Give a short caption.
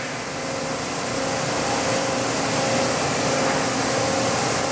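Toyoda FH60 horizontal machining center running, a steady whine over a hiss.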